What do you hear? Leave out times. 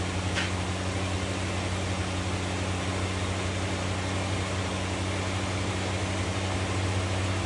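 Plymouth Volare's carbureted engine idling steadily just after a cold start, warming on its electric choke.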